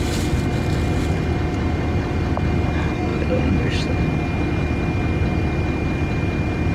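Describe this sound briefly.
Steady low rumble of a bus heard from inside the passenger cabin.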